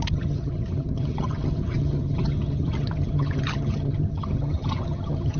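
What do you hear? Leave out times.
Jukung outrigger fishing boat on open water: a steady engine hum with wind and water noise and scattered knocks against the hull.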